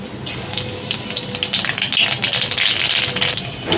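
Nigella seeds and dried red chillies frying in hot oil in a wok, a dense spitting crackle of many small pops that starts about half a second in.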